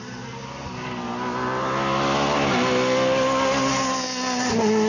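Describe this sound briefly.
Rally car engine running hard at high revs, its note building to a loud, steady pitch.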